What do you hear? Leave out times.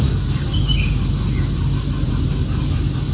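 Outdoor ambience.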